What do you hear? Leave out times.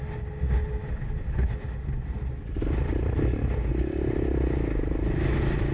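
Motorcycle engine running while riding, over a constant low rumble.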